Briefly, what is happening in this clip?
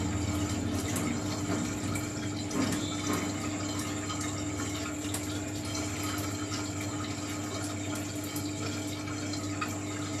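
Marine aquarium water circulating and trickling, stirred by the powerheads, over a steady low hum from the pumps.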